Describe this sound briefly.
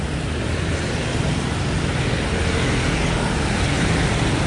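City street traffic, mostly motorbikes and scooters with a car among them, rising steadily in loudness as a wave of them comes up the road and passes close by.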